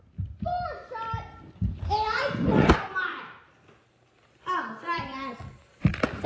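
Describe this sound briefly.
Children talking and calling out.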